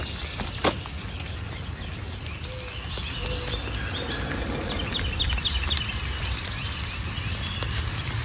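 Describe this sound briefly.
A few sharp snaps of thin pine twigs over a smouldering, smoking fire of damp leaves in a metal can, against a steady low rumble.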